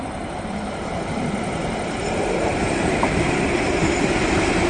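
Two-section VL80T electric locomotive hauling a container train, the running noise of the locomotive and its wheels on the rails growing steadily louder as it approaches and draws level.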